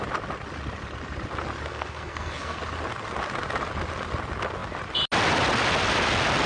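Ride noise from a two-wheeler on the move: a low engine hum under a steady hiss of wind and road. About five seconds in the sound drops out for an instant, then a loud, even hiss of wind on the microphone comes in for about a second and a half and stops sharply.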